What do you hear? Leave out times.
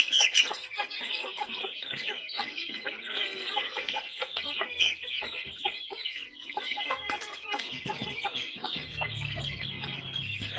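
A flock of domestic chickens clucking and calling continuously.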